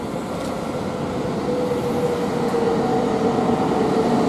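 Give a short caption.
E2 series Shinkansen pulling into the platform and slowing to a stop: a steady rush of wheels and running gear, with a whine that falls slowly in pitch as it brakes.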